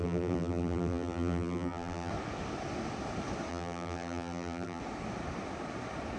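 Wind buffeting the microphone over ocean surf, with a deeper rumble that fades out about one and a half seconds in.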